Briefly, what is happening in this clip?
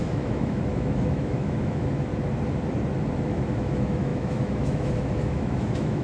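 Steady, loud industrial machinery din with a constant electrical hum tone running through it, typical of a mill's switchgear room; a few faint light ticks sound over it.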